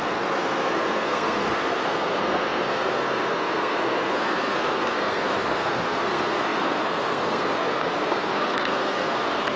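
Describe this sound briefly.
Steady roar of ocean surf breaking along the shore below.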